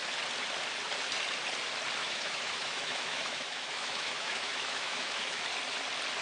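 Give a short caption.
Shallow rocky stream running, a steady rush of water.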